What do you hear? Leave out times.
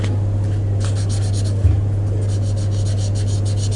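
A pen scratching and rubbing across paper in stretches of quick back-and-forth strokes with short pauses, colouring in a shaded area of a drawing. A steady low electrical hum runs underneath.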